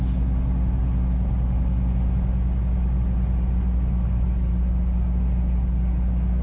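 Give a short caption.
Semi-truck's diesel engine droning steadily, heard from inside the cab while cruising, with tyre and road noise.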